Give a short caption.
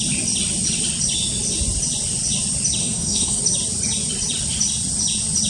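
Tropical tree-canopy ambience.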